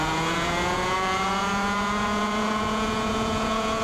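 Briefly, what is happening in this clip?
125cc two-stroke racing kart engine at high revs, heard from on board, its pitch staying high on the straights and dropping as it slows for corners.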